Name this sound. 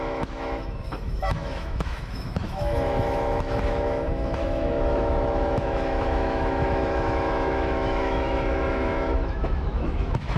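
train horn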